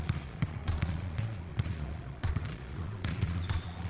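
Basketball dribbled on a hardwood gym floor: an irregular run of sharp bounces that echo in the hall.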